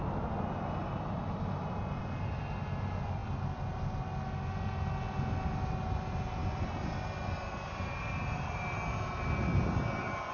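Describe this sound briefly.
Electric RC foam plane's small brushless outrunner motor and propeller buzzing steadily overhead, the pitch slowly rising and falling as it flies around and the throttle changes.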